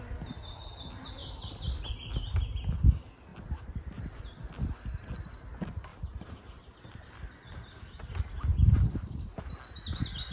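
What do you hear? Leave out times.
Songbirds singing.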